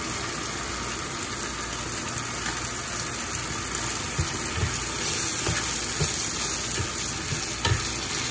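A stir-fry of shredded chicken, bamboo shoots and peppers sizzling in a nonstick frying pan while it is stirred with a wooden spatula, as a thin starch slurry thickens the sauce. Light scrapes and taps of the spatula come in from about three and a half seconds in, and a sharp knock comes near the end.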